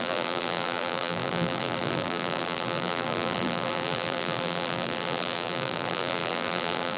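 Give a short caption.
Steady diesel drone of a John Deere 8820 combine and the tractor pulling the grain cart beside it, running together while the combine unloads soybeans into the cart through its swung-out auger.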